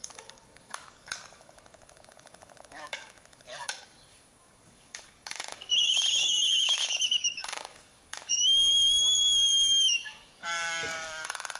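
Two Laysan albatrosses in a courtship dance. A run of sharp, separate bill clacks comes first. About six seconds in, and again at about nine, there is a loud high whistle-like call; the second is held steady for about a second and a half. Near the end comes a lower call that turns into a rapid buzzing rattle.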